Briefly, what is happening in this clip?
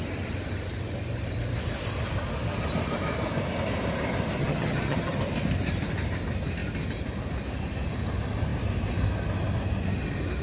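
Cars of a CSX mixed freight train (tank cars, covered hoppers, boxcars) rolling past: a steady rumble of steel wheels on rail with clickety-clack.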